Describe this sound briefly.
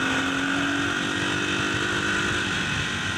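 Dirt bike engine running on the road, its pitch rising and falling as the rider works the throttle and shifts gears.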